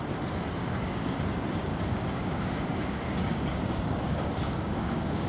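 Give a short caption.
Freight train rolling past: a steady rumble of wagons with wheels clattering over the rail joints.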